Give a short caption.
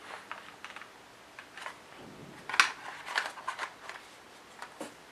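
Light plastic clicks and taps as transparent plastic fountain pens are handled and lifted from and set back into a plastic tray. The clicks are scattered and irregular.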